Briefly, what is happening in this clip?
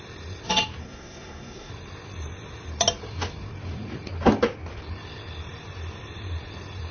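LPG gas torch flame hissing steadily as it welds aluminium with a filler rod, with about a dozen sharp clicks scattered irregularly through it.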